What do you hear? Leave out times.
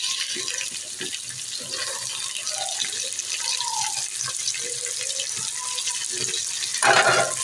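Chicken pieces frying in hot oil in a large metal pot, sizzling steadily while a steel ladle stirs and scrapes against the pan.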